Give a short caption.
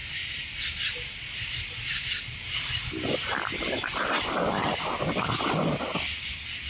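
Raccoons squabbling over food.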